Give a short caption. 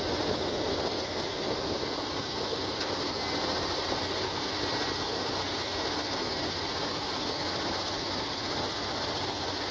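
Caterpillar 320D hydraulic excavator at work, its diesel engine and hydraulics running steadily under load as it digs and swings loads of dirt into a dump truck.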